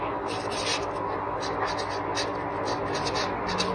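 Felt-tip marker pen writing on paper: a string of short, irregular strokes as words are written out.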